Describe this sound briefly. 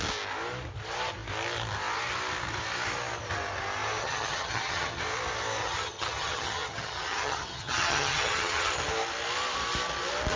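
Supercharged burnout car's engine held at high revs through a burnout, the engine note wavering up and down constantly as the rear tyres spin and squeal against the pad.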